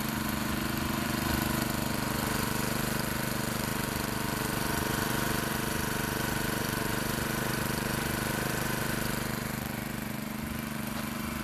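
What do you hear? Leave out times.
Honda GX120 single-cylinder four-stroke engine on a Lesco core aerator running steadily.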